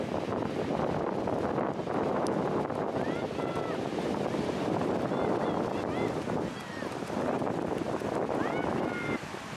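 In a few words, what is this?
ocean waves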